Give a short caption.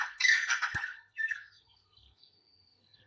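Grey francolin calling: scattered short chirps.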